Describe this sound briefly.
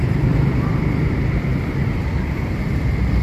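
Steady street traffic noise: a continuous low drone of passing cars and motorbikes.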